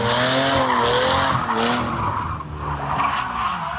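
Older BMW sedan doing a burnout donut: the engine revs high while the spinning tyres squeal, and the engine note wavers up and down. After about two seconds it gets quieter, and the pitch falls near the end as the car pulls away.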